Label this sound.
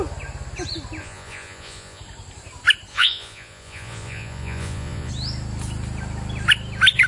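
bulbul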